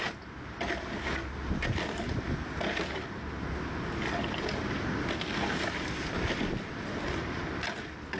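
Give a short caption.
Hand tools scraping and knocking on stone, with frequent short, irregular clacks and no pause.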